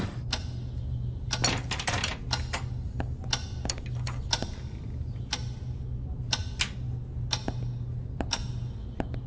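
Irregular light clicks, sometimes several in quick succession and sometimes a second or more apart, over a low steady hum.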